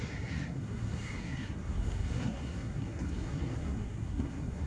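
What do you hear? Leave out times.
Steady wind rumble on the microphone while a spinning reel is cranked to reel in line, with brief rustles of handling.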